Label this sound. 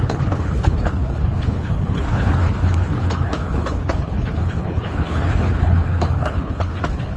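steam train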